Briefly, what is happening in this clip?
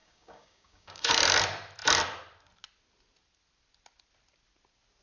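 Cordless drill driving wood screws through a metal bed-rail bracket, in short runs of the motor.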